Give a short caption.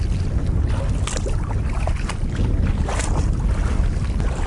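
Strong headwind buffeting the kayak's bow-mounted camera microphone in a steady low rumble.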